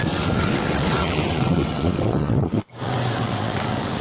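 Steady low outdoor rumble of wind and distant engine noise picked up by a smartphone's microphone, broken by a sudden brief dropout about three seconds in where one video clip cuts to the next.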